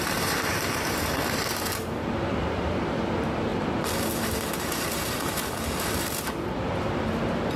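Stick (arc) welder crackling and hissing as the electrode arc burns, in two welds of about two and a half seconds each: tack welds on steel seat hinge brackets.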